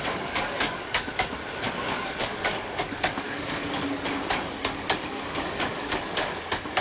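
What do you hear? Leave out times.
Freight train rolling past slowly, its wheels clacking over rail joints in a dense, irregular stream of clicks and knocks over a steady rumble.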